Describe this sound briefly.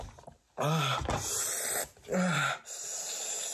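A person groaning and gasping from the burn of spicy ramen broth just drunk.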